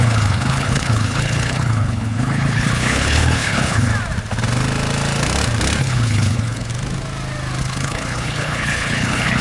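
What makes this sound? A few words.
ATV engine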